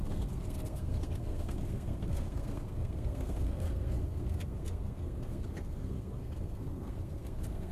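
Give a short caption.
Car driving at under 30 km/h on a gravel road, heard inside the cabin: a steady low rumble of the tyres on gravel and the running engine, with scattered small clicks.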